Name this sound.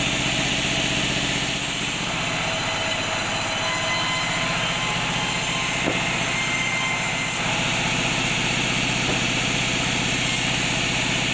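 band saw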